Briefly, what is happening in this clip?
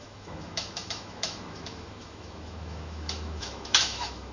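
Kitchen knife slicing a yellow bell pepper on a cutting board: a run of short sharp cuts.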